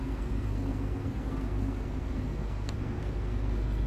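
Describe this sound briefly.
City traffic on a wet road: a steady low engine rumble from buses and cars.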